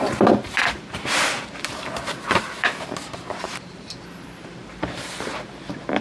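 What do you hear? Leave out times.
A sketchbook handled on a desk: pages flipped by hand with paper swishing and rustling, and irregular knocks as the book is set down and moved on the tabletop.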